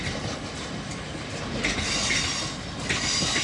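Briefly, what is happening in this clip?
Freight train of cement hopper wagons rolling past: a steady rumble with repeated clacks of the wheels over the rail joints.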